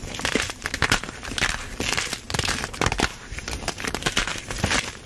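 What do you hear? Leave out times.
Blocks of gym chalk (magnesium carbonate) crushed by hand in a tray: continuous, dense crackling and crunching as the blocks snap into chunks and crumble to powder.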